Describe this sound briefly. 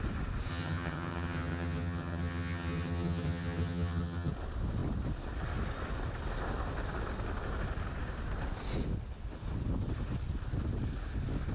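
Wind buffeting the microphone while riding a mountain bike: a loud, steady rush heaviest in the low end.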